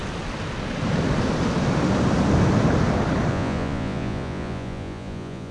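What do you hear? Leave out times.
Ocean surf washing in around the legs in shallow water.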